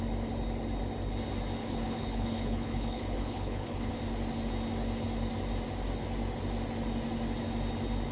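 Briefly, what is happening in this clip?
A diesel engine idling steadily, with a strong low hum.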